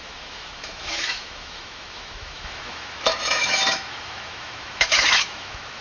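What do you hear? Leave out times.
Short, irregular scrapes and clinks of metal objects being handled, about fifteen in all, some ringing briefly.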